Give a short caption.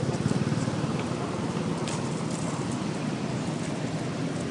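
Steady outdoor background noise with a few faint clicks and rustles.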